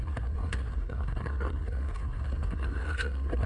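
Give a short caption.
An autocross race car heard from inside its cabin: the engine runs hard with its pitch rising and falling, over a heavy low rumble and frequent clicks and knocks from the rough dirt track.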